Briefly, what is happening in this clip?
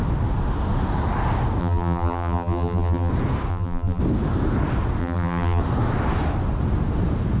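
Road noise from a car driving.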